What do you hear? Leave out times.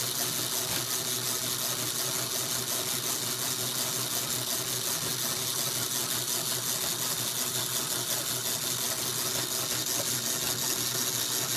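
Dayton power hacksaw running steadily, its reciprocating blade sawing through a metal round bar clamped in the machine's vise.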